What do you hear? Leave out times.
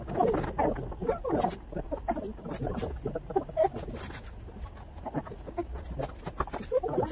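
Irregular clicks, taps and scraping from wooden table parts being handled and fitted during flat-pack assembly.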